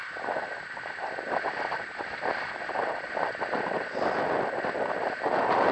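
Longboard wheels rolling over asphalt, a steady gritty rumble mixed with wind buffeting the microphone, getting a little louder toward the end.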